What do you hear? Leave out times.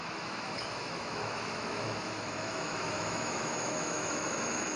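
Steel wheel-hub and steering-knuckle parts being handled on a hydraulic press bed.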